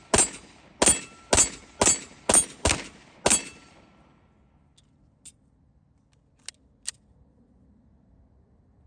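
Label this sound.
pistol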